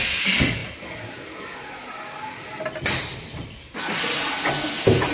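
ETI3000 print-and-apply label applicator working its pneumatic arm: air hissing, which drops away under a second in. There is a sharp burst of air about three seconds in, and hissing again from about four seconds until it cuts off suddenly at the end.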